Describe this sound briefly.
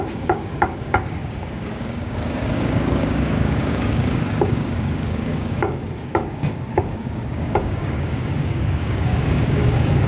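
Busy street-market ambience.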